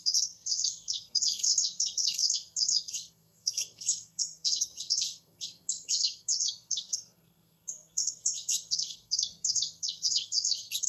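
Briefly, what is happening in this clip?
Saffron finch singing.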